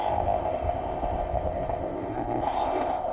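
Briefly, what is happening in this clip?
Audi RS3's turbocharged five-cylinder through an open-valve exhaust, rising and falling with revs under driving.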